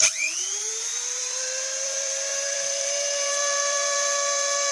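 Homemade CNC wood router's spindle motor switched on: a click, then a whine that rises in pitch as it spins up over a second or two and settles into a steady high whine at running speed.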